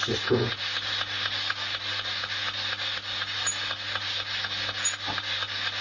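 Steady hiss with a low electrical hum under it, the noise floor of a boosted microphone, with a short murmured voice in the first second.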